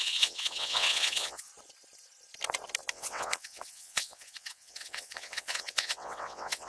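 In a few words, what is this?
wood chisel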